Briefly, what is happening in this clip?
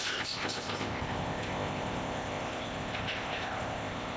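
Mini excavator's diesel engine running steadily under hydraulic load, while its demolition shear crunches and scrapes at reinforced concrete.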